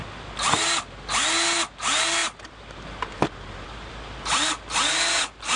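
Power drill whirring in short trigger bursts as it drives screws into a wooden board. The motor speeds up and winds down with each burst: three about half a second in, then four more near the end.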